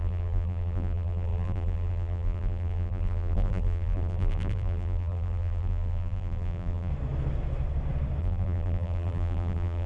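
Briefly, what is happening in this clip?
Inside a moving London double-decker bus: steady low drone of the engine and the rumble of the ride, with creaks and rattles from the bodywork.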